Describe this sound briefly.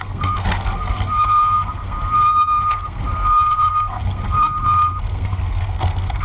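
A steady rush of river water.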